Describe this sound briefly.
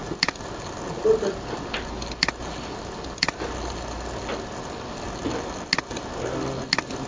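Computer mouse clicks.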